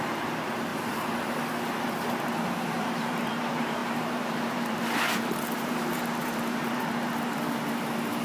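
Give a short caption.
Outdoor ambience with a distant siren wailing.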